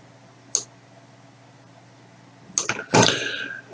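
Computer mouse clicking: a single click at the start, another under a second later, and a quick run of clicks near three seconds in. These are followed by a louder, brief noise of under a second.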